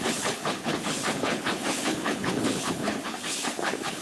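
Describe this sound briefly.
Steam locomotive pulling a train away from a halt, its exhaust beating in an even rhythm with steam hissing, over the rumble of carriage wheels on the rails.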